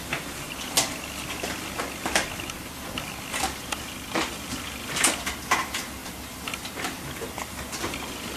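Irregular light knocks, taps and scratching of Ragdoll kittens tussling and clambering on a sisal-post cat tree, a few sharper bumps a second at the busiest moments.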